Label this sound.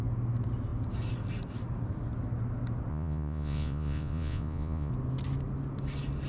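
engine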